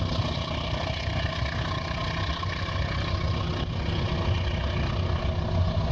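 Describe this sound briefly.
Diesel engine of a commuter train departing the station, running loudly and steadily at close range.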